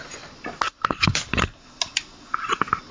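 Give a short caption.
Handling noise from a camera being moved and repositioned on its mount: irregular clicks, knocks and rustles close to the microphone.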